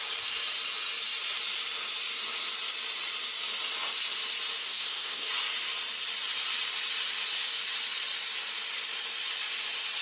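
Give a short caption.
Plasma cutter cutting 14-gauge sheet steel.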